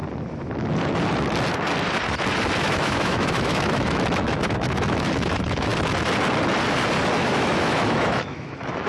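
Heavy wind buffeting on the microphone of an open boat running at speed, over a 250 hp outboard motor and rushing water. The wind noise eases for about a second near eight and a half seconds in, then returns.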